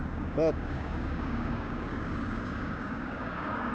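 Steady outdoor street noise with the hum of road traffic.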